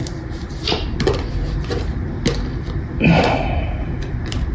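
A deck of tarot cards shuffled by hand: a few light clicks and taps of cards, with a brief, louder rustle of cards a little over three seconds in.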